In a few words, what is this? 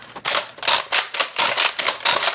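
toy blaster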